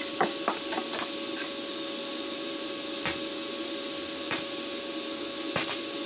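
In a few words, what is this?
hammer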